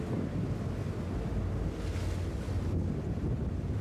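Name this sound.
ship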